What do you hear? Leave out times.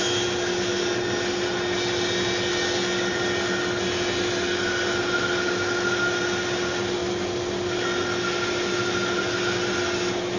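Small bandsaw running and cutting a thick green-wood bowl blank: a steady whir with a constant tone that comes up to full level within the first moment.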